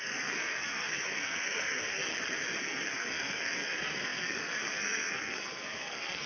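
Steady engine and wind noise inside a small airplane's cabin, heard over a phone line.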